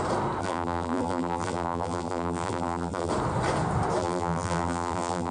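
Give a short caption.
A horse cantering on grass, its hoofbeats sounding as light repeated thuds, over a steady murmur of distant voices from spectators.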